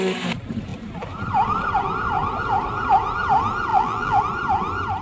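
Emergency vehicle siren on a fast yelp, its pitch sweeping up and down about two and a half times a second. It starts about a second in, after the sound of the previous shot cuts off abruptly.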